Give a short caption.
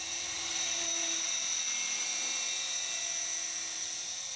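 Align T-Rex 450 SE electric RC helicopter in flight: a steady high whine from its brushless motor and gears over the rotor noise.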